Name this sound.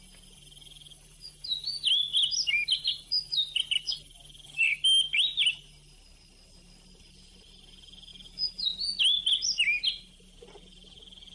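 magpie-robin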